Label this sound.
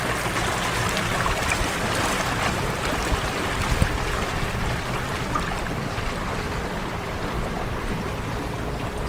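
boat hull water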